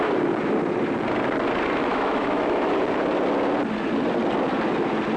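Large motorcycle's engine running steadily as it rides at speed.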